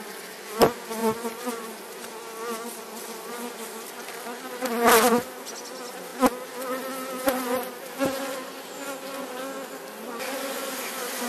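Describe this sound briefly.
Honeybees buzzing around an open hive, a steady hum that wavers in pitch. Sharp knocks and clicks of wooden hive frames being prised out and handled come through it several times.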